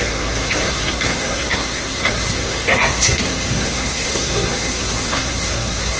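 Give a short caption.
Fire in a burning railway coach's underframe crackling and popping.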